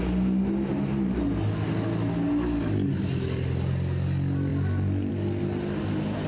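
New Routemaster double-decker bus's diesel-electric hybrid drive running as the bus pulls round a corner close by: a droning engine note that shifts in pitch a few times, after a brief dropout at the very start.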